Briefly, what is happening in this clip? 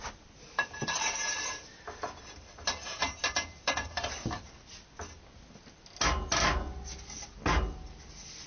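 Large nut on a Harley-Davidson Dyna being turned off its shaft with a breaker bar and socket, coming off crunchy: short rasping, grinding spells as it turns, between clicks of the tool.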